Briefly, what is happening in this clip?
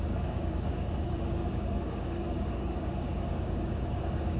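Mitsubishi Fuso Aero Star city bus's diesel engine heard from inside the cabin, running steadily.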